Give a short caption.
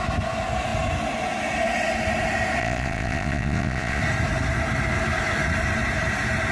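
LNER A4 Pacific steam locomotive 60007 Sir Nigel Gresley hissing steam.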